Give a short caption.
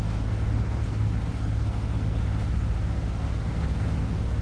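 Airport apron bus's engine running with a steady low drone, heard from inside the cabin.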